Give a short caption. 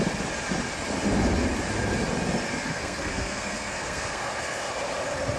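InterCity 225 electric express train (Mark 4 coaches hauled by a Class 91 locomotive) passing close at speed.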